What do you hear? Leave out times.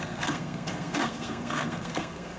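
A small hobby knife shaving corners off a wooden chin block: short scraping cuts at uneven intervals.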